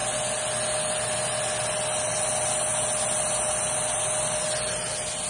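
Riccar R25 upright vacuum's suction motor running steadily with its nozzle sealed over a water-lift gauge during a suction test, brush roll off: an even rushing noise with a steady whine through it.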